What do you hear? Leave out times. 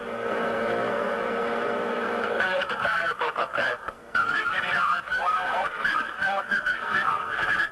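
Fire department two-way radio traffic.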